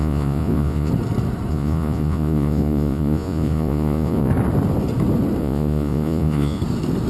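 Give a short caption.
Wind rushing over a handlebar-mounted action camera, with the rolling rumble of a bicycle riding along a city street.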